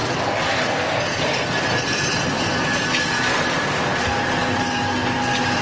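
Loud continuous rumbling, clattering mechanical noise with steady high squealing tones held throughout.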